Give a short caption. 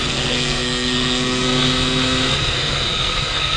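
Kawasaki dirt bike engine running steadily at highway speed, with heavy wind rush on the handlebar-mounted camera.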